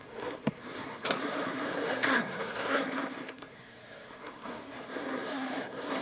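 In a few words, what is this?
wire brush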